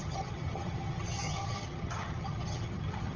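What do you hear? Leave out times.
Wooden spatula and fingers scraping and rubbing chicken filling out of a pan and spreading it over a chapati, in short scattered scrapes.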